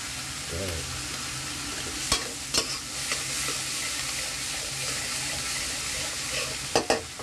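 Red chili paste sizzling in hot oil in an aluminium wok while a metal spatula stirs and scrapes it. Sharp clinks of the spatula against the wok come twice about two and a half seconds in, and again twice about seven seconds in.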